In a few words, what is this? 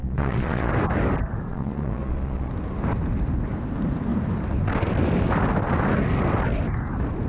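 wind noise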